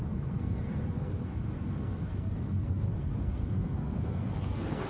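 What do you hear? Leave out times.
Steady road and engine rumble heard inside a Daihatsu Ayla hatchback's cabin while driving, with brief rushes as oncoming vehicles pass.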